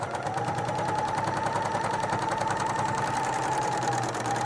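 BERNINA serger running at a steady speed, sewing a four-thread overlock seam through layered fabric while its knife trims the edges: a rapid, even whirring with a steady whine that dips briefly about four seconds in.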